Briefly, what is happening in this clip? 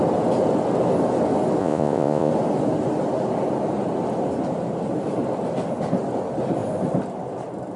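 Train running at speed, heard from inside the carriage.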